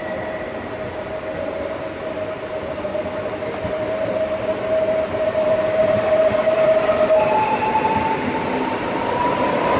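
A PKP Intercity ED161 (Stadler FLIRT) electric multiple unit moving along the platform close by, with rail and running rumble under the electric whine of its traction motors. The whine jumps higher about seven seconds in and keeps rising, as with a train picking up speed, and the rumble grows louder near the end as the end car passes.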